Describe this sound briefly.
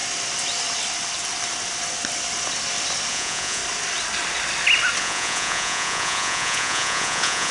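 C12-class steam tank locomotive starting a train, with steam hissing loudly from its open cylinder drain cocks.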